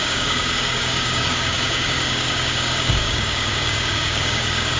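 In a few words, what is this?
car engine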